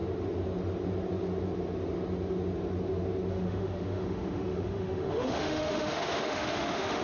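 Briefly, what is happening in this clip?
Single-seater race car engines running with a steady hum.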